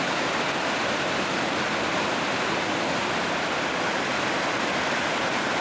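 Steady rushing of a river in flood, fast high water running without a break.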